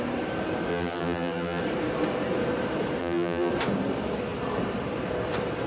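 Steady rushing hum of ventilation in an enclosed metal stairwell, with a faint steady tone under it; two sharp clicks, about three and a half and five and a half seconds in.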